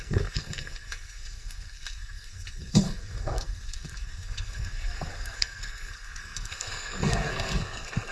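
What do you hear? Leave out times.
Muffled underwater sound picked up by a submerged camera: a low rumble of moving water with scattered clicks and pops.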